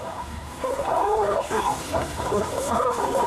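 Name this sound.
chicken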